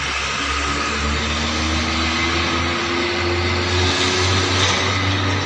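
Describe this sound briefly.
A road vehicle's engine running, its low rumble slowly growing louder, with faint hums that sink slightly in pitch.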